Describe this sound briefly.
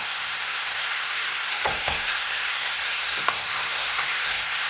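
Diced zucchini and onion sizzling steadily in a frying pan as chopped tomato is scraped in off a knife and stirred through with a spoon, with scattered clicks and scrapes of the utensils against the pan.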